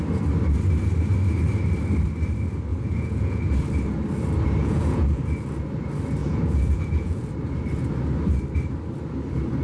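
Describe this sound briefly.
71-134K (LM-99K) tram running on its rails, heard from inside the car.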